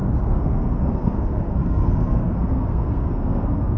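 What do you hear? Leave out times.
Las Vegas Monorail train running, heard inside the car as a steady low rumble with a faint high whine above it.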